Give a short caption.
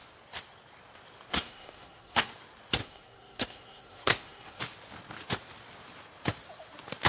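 Machete slashing through weeds and brush while clearing undergrowth.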